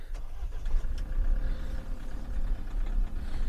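Mahindra Thar's engine starting from cold in sub-zero temperatures and settling into a steady low running rumble.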